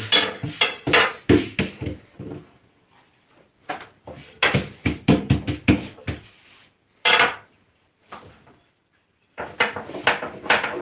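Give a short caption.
Long, thin wooden rolling pin rolling dough out on a countertop.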